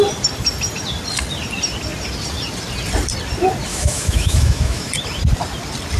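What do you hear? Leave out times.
Small birds chirping faintly and sporadically, with a few short lower calls. Occasional soft clicks and rustles come from seedlings being pulled by hand from garden soil.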